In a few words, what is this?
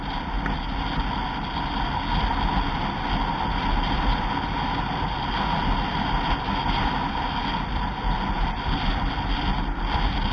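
vehicle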